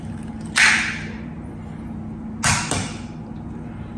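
Eggs and eggshells handled over a glass mixing bowl: one sharp knock with a short rustling tail about a second in, then two quick clicks a moment apart just past the middle.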